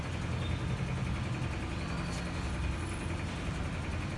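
Scooter engine running steadily with a low, even rumble, its exhaust silencer noisy and due for repair.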